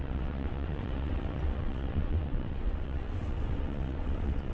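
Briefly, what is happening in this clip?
Steady road and engine noise inside a moving car's cabin: a continuous low rumble with tyre noise on the road surface.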